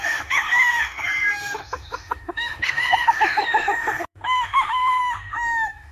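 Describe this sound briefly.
Gamefowl roosters crowing over and over, with clucking between the crows.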